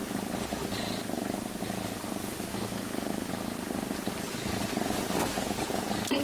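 Calico kitten purring steadily and softly. A sharp tap is heard near the end.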